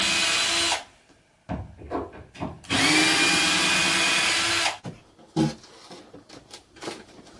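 Cordless drill-driver running in two bursts of about two seconds each, backing screws out of the top of a wardrobe that is being dismantled, its motor whine rising briefly as each burst starts. A few light knocks follow near the end.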